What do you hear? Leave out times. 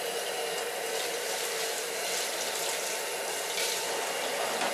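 Steady rush of running water with a steady hum beneath it and a few clanks.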